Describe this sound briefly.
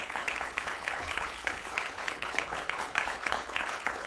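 Audience applauding: dense clapping that starts right after the final piano chord.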